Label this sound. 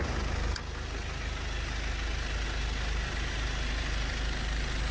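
bus engine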